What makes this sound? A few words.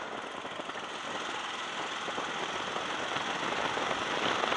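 go-kart engine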